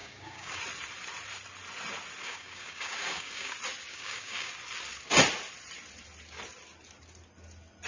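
Plastic-bagged clothes rustling as they are handled, in uneven bursts, with one sharp knock about five seconds in.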